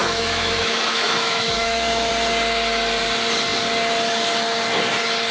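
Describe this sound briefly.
Leaf blower running steadily at full speed, a constant motor whine over the rush of air, blowing water off a wet engine bay.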